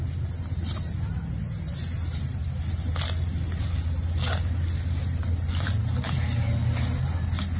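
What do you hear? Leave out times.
Insects chirping outdoors in a steady, high-pitched trill that breaks now and then into short pulsed bursts, over a low rumble, with occasional sharp clicks.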